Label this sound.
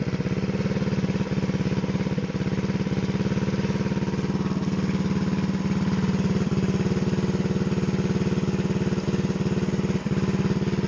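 minibike engine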